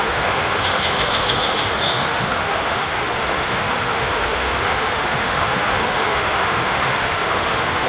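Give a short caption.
Boise River running fast over a shallow riffle in high spring flow: a steady rush of water.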